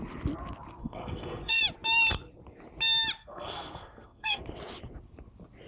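Rubber chicken squeaky toy squawking four times as a dog bites down on it, the first two close together and the last one short, with rustling between the squawks.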